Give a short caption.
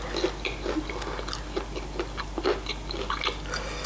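A person chewing a bite of crispy breaded KFC spicy chicken wing, with scattered soft crunches and small clicks.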